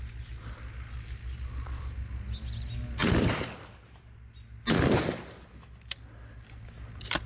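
Two shotgun shots fired about a second and a half apart, each a sharp blast with a short echoing tail.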